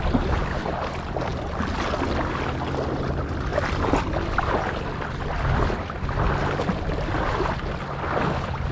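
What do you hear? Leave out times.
Sea surf and wind: a steady rushing noise that swells and ebbs, with a faint low hum underneath.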